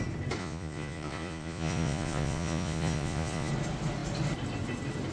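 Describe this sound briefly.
Belt-driven workshop machinery running.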